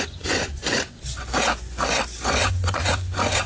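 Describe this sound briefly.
Coconut half being grated against the metal blade of a seated coconut grater (kudkuran).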